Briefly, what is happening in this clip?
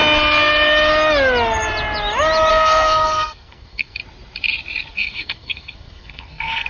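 A paramotor engine revving.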